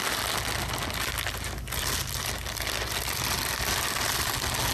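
Clear plastic packaging crinkling as ski goggles are handled and put back into it, on and off, easing briefly about two seconds in.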